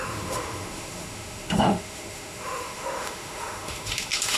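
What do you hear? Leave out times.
A fork and baked chicken wings clinking and tapping against a ceramic plate and a baking tray.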